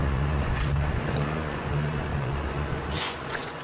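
Steady low hum of an outdoor air-conditioning condensing unit, weakening about three seconds in, with a brief rustle at about that point.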